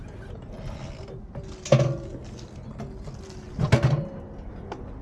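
Two metallic clunks about two seconds apart, the second a little longer, each with a short ring, from a small motorcycle being handled. A low steady background hum runs underneath.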